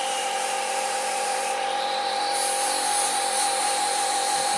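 A small electric motor running with a steady whine at an even pitch.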